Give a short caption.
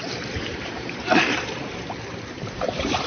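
Kayak paddle strokes splashing in sea water.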